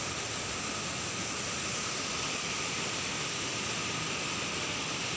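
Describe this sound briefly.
Lake water spilling over a low stone weir and rushing down the spillway in a steady, unbroken rush.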